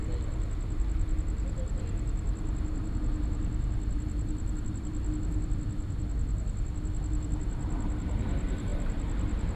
永安漁港, Xinwu Dist., Taoyuan City - Late at the fishing port
Late at the fishing port, traffic sound, Binaural recordings, Sony PCM D100+ Soundman OKM II